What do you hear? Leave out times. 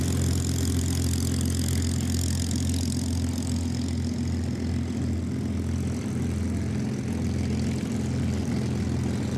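P-51 Mustangs' Packard Merlin V-12 engines running at low taxiing power, a steady deep propeller-engine rumble, with a swishing shift in tone as an aircraft rolls past.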